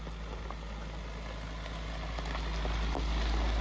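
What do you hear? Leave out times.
Jeep Grand Cherokee WJ engine running at low speed with its tyres crunching on gravel.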